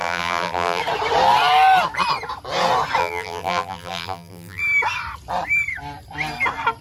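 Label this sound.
goose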